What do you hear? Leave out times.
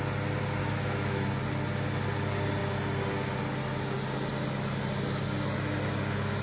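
The 22.5-horsepower Toro engine of a Toro TimeCutter zero-turn mower running steadily at an even pitch as the mower drives across the lawn.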